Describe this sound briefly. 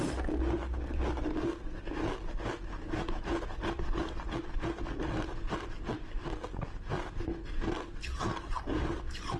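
Frozen matcha ice being bitten and chewed: a steady, unbroken run of crunching and crackling.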